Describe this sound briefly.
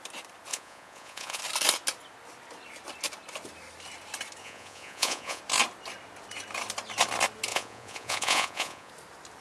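Chicken wire mesh rattling and clicking in irregular bursts as it is twisted and pressed into place by hand.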